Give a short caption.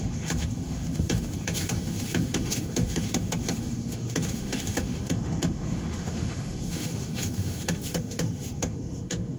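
Car moving slowly, heard from inside the cabin as a steady low rumble.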